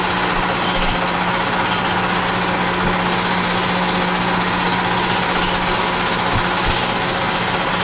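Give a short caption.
Steady mechanical running noise with a constant low hum and hiss, unchanged through every change of scene: the sound of a Super 8 film projector running as the silent home movie is transferred.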